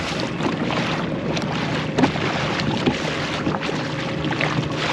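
Water rushing and splashing along a kayak's hull as an electric trolling motor drives it forward, with wind buffeting the microphone and a steady low hum underneath.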